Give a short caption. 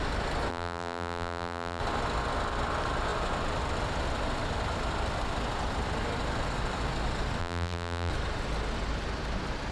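Steady city road traffic: a constant rumble of car, bus and truck engines idling and passing at a busy street crossing.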